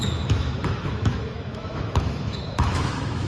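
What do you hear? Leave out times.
Basketball being dribbled on a hardwood gym floor, a run of sharp bounces.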